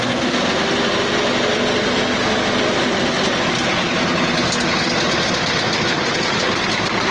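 A 1963-built tank's engine running steadily and loudly, heard from on the hull, with a rough, knocking mechanical clatter. Rapid fine ticking joins in during the second half.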